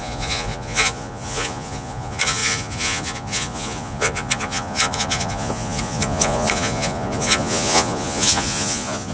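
Rubbing and scratching with scattered sharp clicks as a rubber spark plug wire boot is handled and pushed onto a spark plug; the sharpest clicks come about two and a half and about six and a half seconds in.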